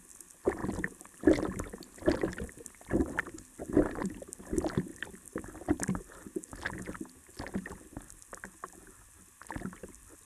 Galeliai, Lithuania, bridge study
little wooden bridge on the lake. three hidden sounds sensors: hydrophone, geophone and vlf receiver